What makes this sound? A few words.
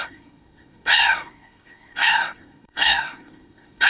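animal call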